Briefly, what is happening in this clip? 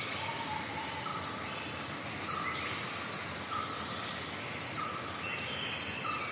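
A steady, high-pitched chorus of forest insects.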